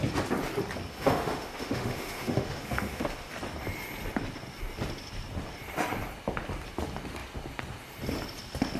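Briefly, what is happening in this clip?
Footsteps and irregular knocking and clattering in a room with a wooden floor.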